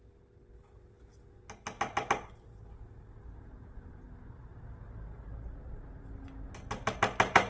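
A hammer tapping a small finishing nail into a stained cedar board: a quick run of about five light taps about one and a half seconds in, then about eight more near the end, the last ones loudest as the nail is driven home.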